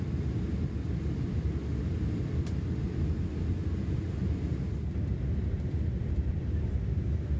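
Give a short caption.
Steady low rumble of a Boeing 787-8 on its approach, its Rolls-Royce Trent 1000 engines and the airflow heard from inside the cabin.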